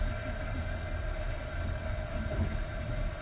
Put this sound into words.
train, Moscow to Voronezh
Railway carriage, WC (toilet) interior
Moscow - Voronezh train.
passenger-train, railroad, railway, train